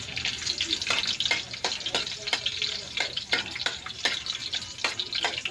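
Garlic sizzling in a little hot oil in a wok, the sizzle starting right as it goes in. A ladle scrapes and knocks against the pan about two to three times a second as it is stirred.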